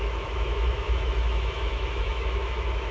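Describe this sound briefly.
Steady whirring of a wind turbine spinning in storm wind, with a high whine that slowly falls in pitch as the wind dies down and the turbine slows.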